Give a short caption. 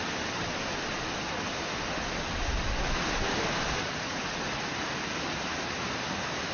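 Steady rush of Brooks Falls' waterfall and the whitewater rapids below it.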